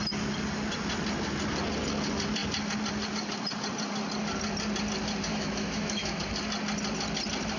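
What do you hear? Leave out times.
Diesel engines of Komatsu crawler earthmovers (PC200 excavators and a D31P dozer) running steadily under load.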